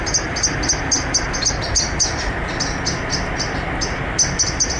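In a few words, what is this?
animal chirping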